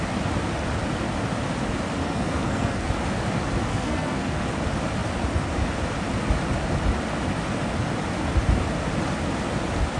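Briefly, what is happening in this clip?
Shallow stream rapids rushing steadily over stones.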